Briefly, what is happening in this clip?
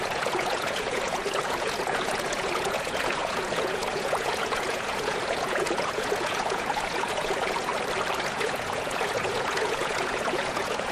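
Steady running water, like a stream, an even rushing with no breaks or changes.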